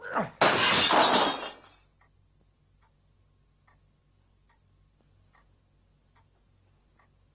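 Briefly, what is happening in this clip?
Glass smashing: a few sharp clinks.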